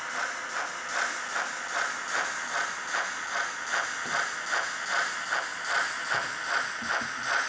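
HO-scale model train running past with its hopper wagons: an even, rhythmic beat of about two to three strokes a second over a steady hiss.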